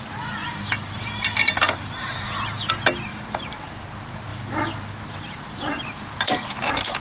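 Scattered light clicks and knocks of metal umbrella-frame parts being handled as the tilt hinge is lined up and a bolt is pushed through it, with the sharpest click near the end.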